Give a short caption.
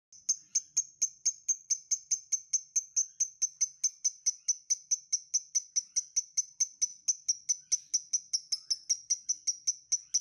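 Fischer's lovebird giving its long 'ngekek' chatter.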